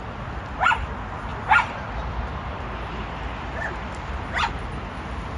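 A dog barking: four short, sharp barks, the second the loudest, over a steady low rumble.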